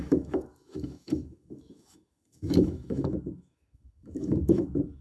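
A man's voice in about five short bursts of effort, grunting as he strains at a pipe wrench on a plastic tank fitting, with a few clicks and knocks of the wrench on the fitting.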